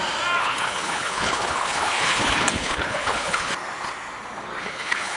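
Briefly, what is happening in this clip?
Hockey skate blades scraping and gliding on rink ice.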